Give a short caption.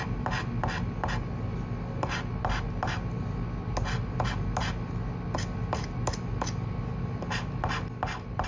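Scratch-off lottery ticket being scratched with a small metal tool.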